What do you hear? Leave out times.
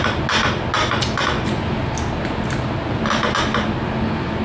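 Two quick runs of small sharp clicks and taps: fingers working rice in a glass bowl while eating by hand.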